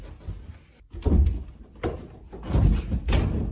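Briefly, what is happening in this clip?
A series of irregular heavy thuds and slams, people landing on furniture, a bed and the floor during rough horseplay.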